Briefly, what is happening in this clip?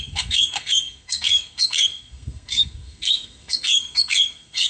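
Javan myna (jalak kebo) singing.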